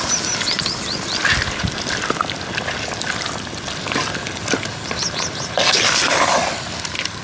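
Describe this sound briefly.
Wooden spatula stirring wet meat in a clay pot, with liquid sloshing and a few sharp knocks against the pot.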